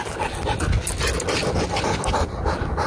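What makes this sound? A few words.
dog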